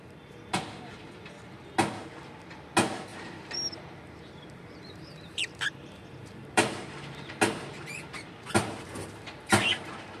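Budgerigars shuffling in a clay nest box: about seven sharp knocks and taps at irregular intervals, with one or two faint, short high chirps near the middle.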